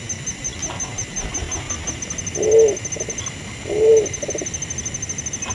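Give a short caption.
Wild forest pigeons cooing.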